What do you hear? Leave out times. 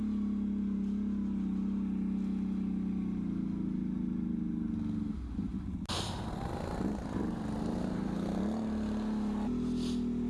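Can-Am Outlander 1000 ATV on Apache 360 LT rubber tracks, its V-twin engine running under steady throttle through snow with small rises and falls in pitch.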